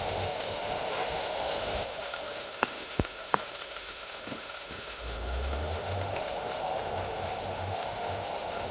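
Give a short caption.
Baby octopus sizzling steadily on a hot flat stone over a wood fire while a wooden spatula stirs and turns them, with a few sharp clicks scattered through.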